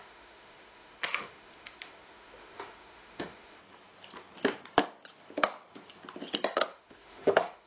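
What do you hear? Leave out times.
Hard plastic sport-stacking cups (Speed Stacks Black Pro Series 2) clacking as they are stacked up and down on a stacking mat.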